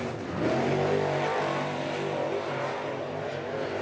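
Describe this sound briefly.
A dirt late model race car's V8 engine running hard laps. Its note swells and falls back again and again as the car goes round the track, and dips briefly as the driver lifts off.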